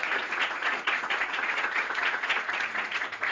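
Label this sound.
audience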